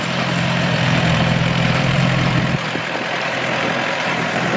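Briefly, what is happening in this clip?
Tractor diesel engine running under load as it works soil.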